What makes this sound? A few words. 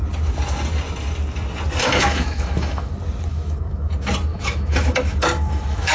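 exhaust pipe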